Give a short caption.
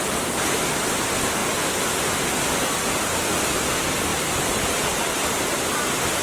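Waterfall pouring down a rock cliff: a steady, even rush of falling water.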